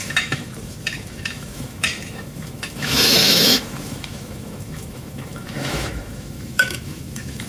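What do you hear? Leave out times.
Cutlery clinking and scraping on plates at a dinner table, in scattered quiet clicks.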